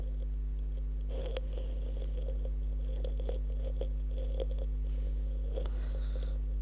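Pen writing on notebook paper: faint scratching with small irregular ticks as a word is written, over a steady low hum.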